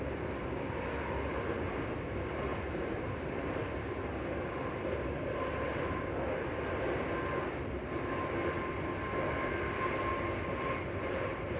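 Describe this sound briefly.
Class 334 electric multiple unit heard from inside the passenger saloon while running: a steady rumble of wheels and running gear with faint whining tones from the traction equipment that come and go and change pitch. It grows gradually louder.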